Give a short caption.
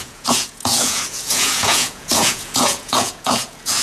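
Wooden spatula scraping and stirring dry couscous semolina in a wooden bowl.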